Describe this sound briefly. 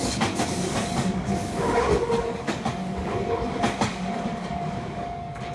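Sotetsu New 7000 series electric train passing over a level crossing.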